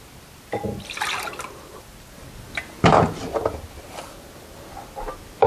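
White vinegar poured from a plastic measuring cup into a mixing bowl, splashing briefly about a second in, followed by a few clunks and a sharp knock near the end as things are handled on the counter.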